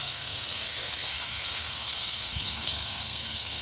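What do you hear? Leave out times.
Rice-flour peanut cracker batter frying in a large wok of hot oil.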